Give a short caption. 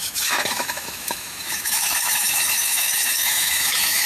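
Steak sizzling in a small hot pot on a backpacking stove. A few clicks as the meat and pot are handled.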